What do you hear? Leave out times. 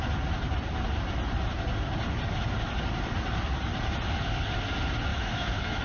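Inside the carriage of an MTR East Rail Line MLR (Metro-Cammell) electric multiple unit running along the line: a loud, steady rumble of wheels on track with a strong, steady traction motor whine that neither rises nor falls.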